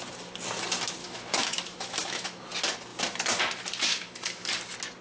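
Polystyrene foam packing blocks being handled and pulled off a boxed monitor: an irregular run of sharp clicks, knocks and short scraping rubs.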